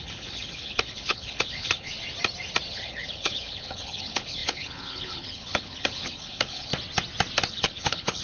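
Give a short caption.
Bamboo roof strips being knocked into place with a hand tool.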